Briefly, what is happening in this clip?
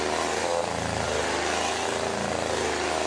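Chainsaw engine running steadily without revving.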